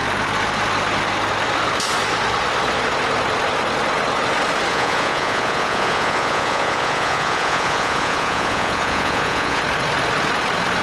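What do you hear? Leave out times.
A line of heavy diesel tow trucks and dump trucks driving past, a steady mix of engine drone and tyre noise.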